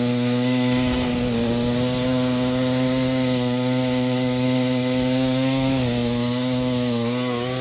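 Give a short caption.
Small gas-engine mini tiller running steadily while tilling soil, its pitch wavering slightly now and then.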